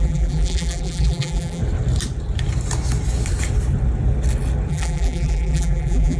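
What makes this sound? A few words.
paper sticker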